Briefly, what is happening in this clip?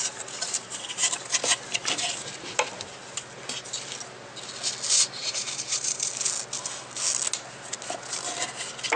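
Scissors cutting satin ribbon: light scratchy rustling as the ribbon is handled and cut.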